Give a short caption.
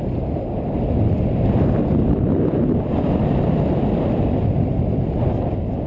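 Wind buffeting a GoPro action camera's microphone during a fast ski run down a groomed piste, a loud, steady rush.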